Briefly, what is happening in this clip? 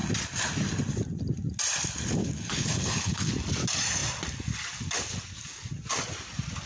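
Wind buffeting an outdoor microphone.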